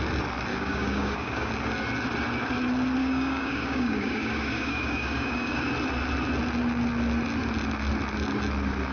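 Singer Chamois race car's rear-mounted Hillman Imp four-cylinder engine running hard at high revs, heard from inside the cabin over wind and road noise. The engine note dips briefly about three and a half seconds in and wavers again near the end.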